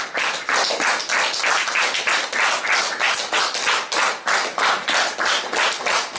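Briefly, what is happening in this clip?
Small seated audience applauding in a room.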